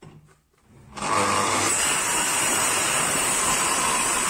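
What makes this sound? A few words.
miter saw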